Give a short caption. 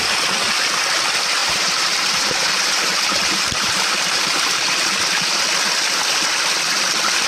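Running water rushing steadily, like a stream or small cascade.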